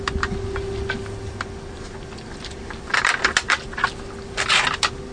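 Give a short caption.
Sockets and a plastic twist-lock socket tray clicking and clattering as the loaded tray is handled, in a few short clusters of clicks, over a steady hum.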